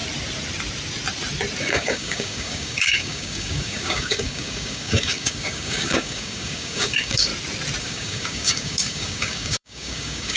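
Hands handling a plastic fashion doll and its cloth clothing: faint scattered clicks, taps and rustles, with a few sharper clicks about 1.5, 2.5 and 5.5 seconds in.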